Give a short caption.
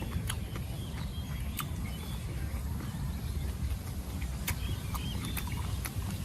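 Close-miked chewing of food, with irregular wet clicks and small crunches from the mouth over a steady low rumble.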